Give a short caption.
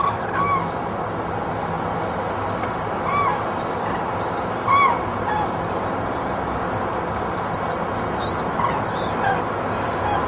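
A flock of cranes calling as they fly over in formation.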